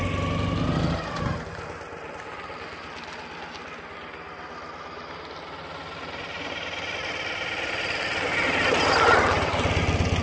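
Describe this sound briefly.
Ural Troyka sidecar motorcycle's air-cooled flat-twin engine idling steadily.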